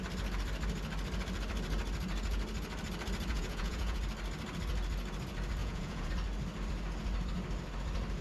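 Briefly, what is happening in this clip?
1924 Fordson Model F tractor's four-cylinder side-valve engine idling slowly and steadily.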